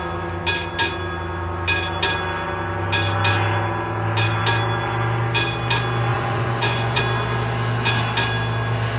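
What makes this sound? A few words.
crossing bell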